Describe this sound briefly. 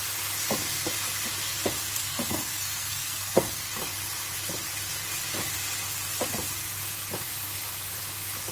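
Minced beef sizzling as it fries in a nonstick frying pan, stirred with a wooden spatula that scrapes and clicks against the pan.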